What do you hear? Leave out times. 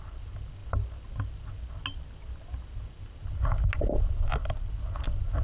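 Muffled underwater sound heard through a submerged GoPro's waterproof housing: an uneven low rumble of water moving around the camera that swells and fades, with scattered clicks and knocks.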